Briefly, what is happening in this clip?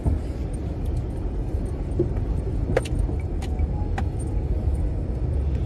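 Car driving slowly over a rough unpaved gravel road, heard inside the cabin: a steady low tyre and road rumble.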